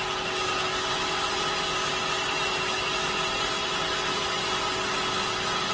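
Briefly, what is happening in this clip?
Manual metal lathe running steadily at 800 RPM.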